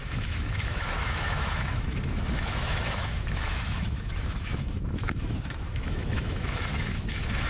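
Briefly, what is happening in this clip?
Wind rushing over a helmet- or body-mounted GoPro Hero8's microphone at skiing speed.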